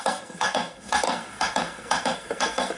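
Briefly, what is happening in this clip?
CPR training manikin clicking under chest compressions.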